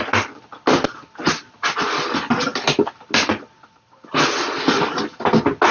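Shrink-wrapped cardboard card boxes being pulled out of a shipping case cut open at the bottom: a series of sharp knocks as boxes hit each other and the desk, with stretches of scraping and rustling as they slide out.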